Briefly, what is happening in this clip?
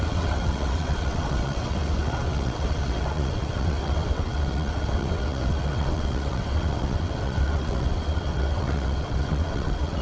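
Long subway-station escalator running: a steady low mechanical rumble with a faint, even whine on top, unchanging throughout.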